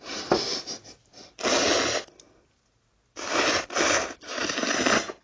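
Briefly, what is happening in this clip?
Instant ramen noodles slurped loudly, close to the microphone: several long slurps.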